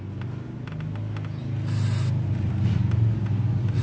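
Aerosol lubricant spray hissing through a red extension straw in one short burst about two seconds in, sprayed onto a scooter's throttle cable to keep it from sticking. A steady low hum runs underneath.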